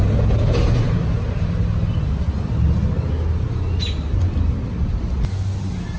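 A low, steady rumble with a sharp knock about half a second in and a couple of faint clicks near the middle.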